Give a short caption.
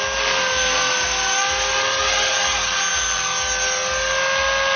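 Mini Titan E325 electric RC helicopter running on the ground: a high motor-and-gear whine with rotor noise.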